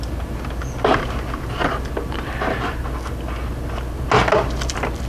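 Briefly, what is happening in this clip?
Plastic snap clips on the case of an HP Pavilion 23 all-in-one computer popping loose as the back is pulled away from the front bezel. Several sharp clicks.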